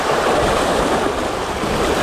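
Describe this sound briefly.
Choppy sea waves washing against a rocky shore, with wind buffeting the microphone in a low rumble.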